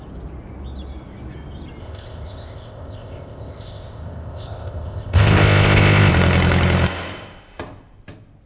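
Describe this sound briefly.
Outdoor ambience.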